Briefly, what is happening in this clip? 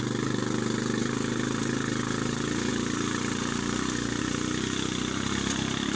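ATV engine idling steadily.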